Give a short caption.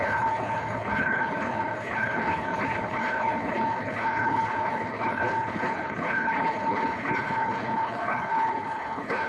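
Diesel-hauled passenger coaches rolling past, their wheels clicking over the rail joints. Throughout, a steady high tone sounds with regular short breaks.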